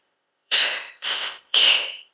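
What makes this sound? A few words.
breathing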